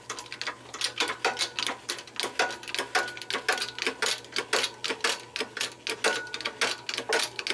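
Hydraulic bottle jack of a shop press being hand-pumped, its handle and pump clicking rapidly and a little unevenly, about five clicks a second, as the ram forces a steel strap into a U-shape in a bending jig.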